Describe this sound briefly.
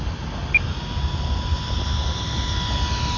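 Electric motor and propeller of an E-flite PT-17 RC biplane whining as it flies overhead.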